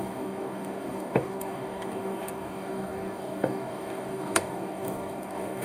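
A few sharp clicks and taps from a circuit board being handled and worked with a soldering iron while components are desoldered, three of them standing out about a second and a half, nearly four and nearly four and a half seconds in. Under them is a steady low hum.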